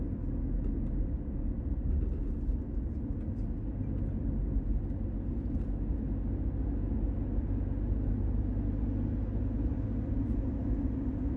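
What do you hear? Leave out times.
Steady low rumble of a car driving along a road: tyre and engine noise with no distinct events.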